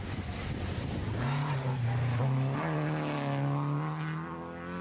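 Rally car engine running hard under acceleration as it passes close by, its note climbing in steps as the revs build.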